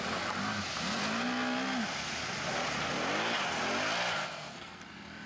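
Quad (ATV) engine revving up and down in several bursts, each a rise and fall in pitch, over a rushing noise as it drives through mud; the sound eases off near the end.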